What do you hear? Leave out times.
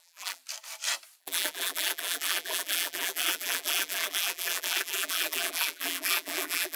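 Bamboo being sawn by hand in long runs of rapid back-and-forth strokes.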